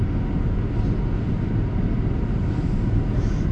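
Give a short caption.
London bus running along the road, heard from inside: a steady low engine and road rumble.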